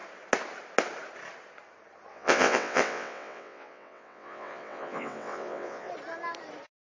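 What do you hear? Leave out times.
Fireworks display: a long series of sharp bangs from shells bursting overhead, each with a short echoing tail.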